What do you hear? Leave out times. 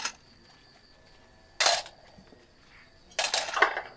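Dishes and cutlery clinking as they are washed by hand in a basin.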